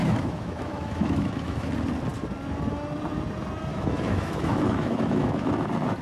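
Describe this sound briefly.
Tractor engine running under load, driving a Seppi Miniforst flail shredder whose rotor chops and crushes palm fronds and branches.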